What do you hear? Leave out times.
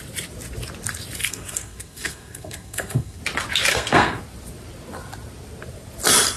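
Glossy slime being handled and squeezed, making scattered sharp sticky clicks and pops at irregular intervals.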